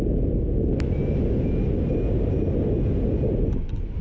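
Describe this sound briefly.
Strong wind rushing and buffeting over the microphone, with a faint run of short high beeps repeating through it.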